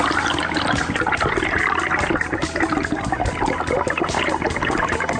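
Air bubbles rising past an underwater camera, heard as a continuous dense bubbling and crackling through the water.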